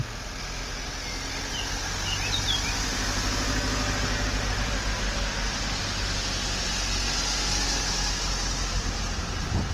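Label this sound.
vehicle engine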